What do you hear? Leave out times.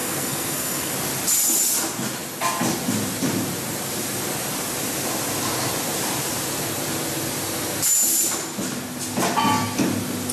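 Automatic AC power jack connector assembly machine running with a steady hum.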